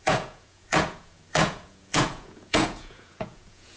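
Five sharp, loud hits made by hand, evenly spaced a little over half a second apart, then a fainter sixth about a second later.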